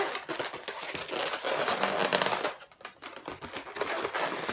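Inflated 260 latex modelling balloons rubbing and crinkling against each other and the hands as a balloon flower is shaped, a dense crackly rubbing that stops briefly about three seconds in.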